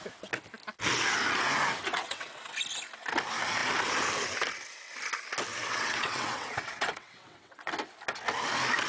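Skateboard wheels rolling back and forth across a mini ramp, in three long runs of rolling noise with short lulls between them as the rider goes up the walls. A few clacks from the board come near the end.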